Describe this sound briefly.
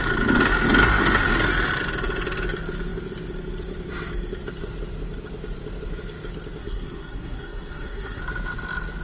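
ATV engines running on a trail ride, the engine note rising and falling with throttle.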